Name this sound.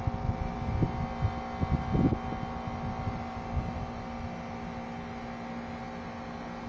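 wind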